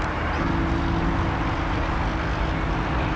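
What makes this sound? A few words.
jet engine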